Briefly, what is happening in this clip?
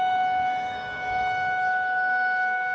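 Federal Signal 2001-SRN rotating tornado siren sounding its steady alert signal: one unbroken tone held at a constant pitch.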